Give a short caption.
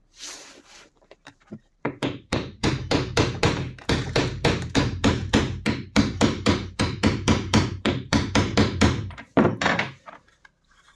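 Small hammer striking metal eyelets through a Kydex sheath on a wooden bench, setting and flattening them.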